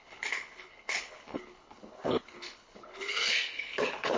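Eating a seafood boil: scattered clicks and clatter of lobster shell and dishes being handled, a longer wet sucking sound a little after three seconds, and the loudest crunch or clatter about four seconds in.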